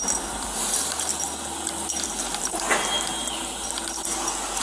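Police body-worn camera audio: metal gear jangling with many scattered sharp clicks over a steady hum.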